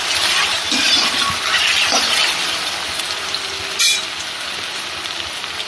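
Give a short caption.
Grated taro root sizzling in hot mustard oil in a kadhai, frying toward light brown, while a spatula stirs and scrapes through it with a few small clicks.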